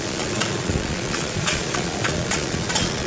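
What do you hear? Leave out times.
Metal spatulas scraping and clacking on a steel teppanyaki griddle as egg and rice are chopped and turned, with many short irregular clacks over a steady frying sizzle.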